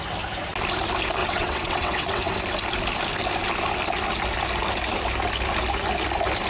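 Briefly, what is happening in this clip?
Tiered multi-bowl water fountain: water spilling over the lips of the stacked bowls and splashing down into the basin below, a steady trickle and splash.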